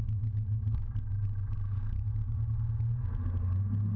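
Boat engine running with a steady low drone, the propeller wash churning and splashing at the stern.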